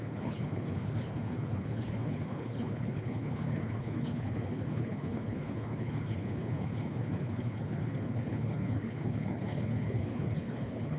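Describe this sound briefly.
Fire engine's diesel engine idling steadily, an even low rumble.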